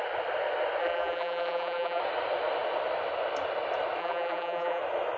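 Midland weather alert radio giving a steady static hiss while tuned to a NOAA Weather Radio station.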